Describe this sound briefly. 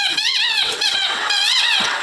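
Squeaker inside a plush platypus dog toy squeaking over and over as a Pembroke Welsh Corgi puppy chews it.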